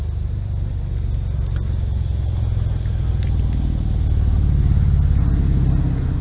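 Low rumble of a passing motor vehicle, swelling to its loudest about four and a half seconds in and then fading.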